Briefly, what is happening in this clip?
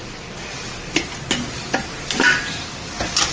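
Light clicks and knocks, a dozen or so at uneven intervals and some in quick pairs, from a non-stick cooking pot and its glass lid being handled.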